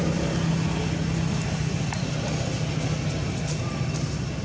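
A steady low motor hum under a broad outdoor hiss, with a few faint clicks about two and four seconds in.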